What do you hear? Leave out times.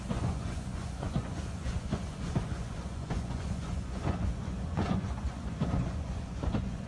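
Passenger coaches of a departing steam train rolling past at low speed. Their wheels click over the rail joints in a clickety-clack over a steady rumble.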